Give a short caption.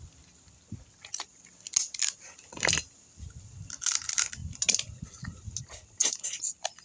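Cooked crab being eaten: irregular sharp cracks and crunches of the shell being broken open, with wet chewing in between.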